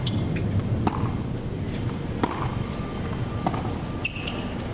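Tennis rally: the ball struck back and forth by rackets, a sharp pop about every second and a quarter.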